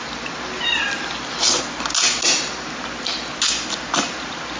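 Rice noodles slurped and chewed up close, a run of loud wet slurps and smacks through the middle, sharpest about two seconds in. A cat meows once with a short falling cry about a second in.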